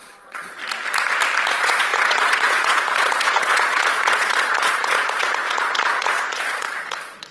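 Audience applauding: the clapping starts about half a second in, holds steady, and dies away near the end.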